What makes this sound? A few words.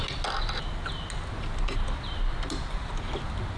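brake parts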